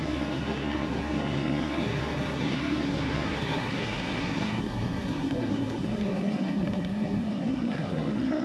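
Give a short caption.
Kawasaki Ninja 250 (2008) parallel-twin engine running steadily at highway speed, with rushing wind.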